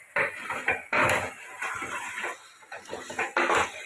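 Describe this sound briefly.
A ladle stirring and tossing chicken in thick masala inside a metal pressure cooker, scraping along the pot with about four sharp knocks against its side.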